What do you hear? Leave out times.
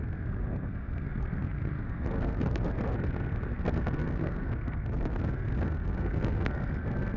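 Wind rushing over the microphone of a camera mounted on a hang glider's wing in flight.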